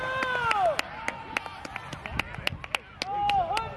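Voices calling out across an outdoor soccer field: one long call at the start and a shorter one near the end, with scattered sharp clicks throughout.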